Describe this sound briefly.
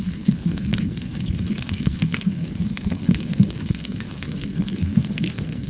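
Underwater sound picked up by a camera in its waterproof housing: a dense, churning low rumble of moving water, with scattered faint crackling clicks.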